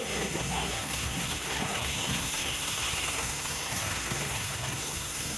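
Steady hiss and uneven low rumble, with faint voices in the background.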